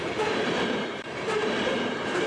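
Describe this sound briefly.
Loaded freight hopper cars of a potash train rolling past at track speed, about 40 mph, with a continuous loud rumble and the clickety-clack of wheels over the rail joints. A steady high-pitched wheel squeal rides over the rumble.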